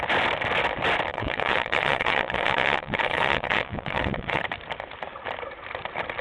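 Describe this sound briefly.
Mountain bike riding a rough dirt trail, heard from a camera mounted on the bike: continuous rattling and clattering from the bike and mount, with many irregular sharp knocks as it hits bumps.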